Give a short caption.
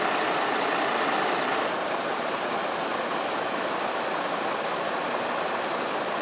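Fire engines idling: a steady, continuous engine din with no distinct events.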